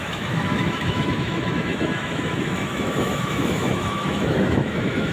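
Loud, steady rumble of road and street traffic noise, with a faint steady whine.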